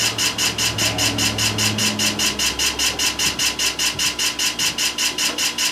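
Old desktop PC ticking rapidly and evenly, about seven ticks a second, over a low hum that stops about two and a half seconds in. The machine sounds nasty, a sign of a mechanical fault inside it.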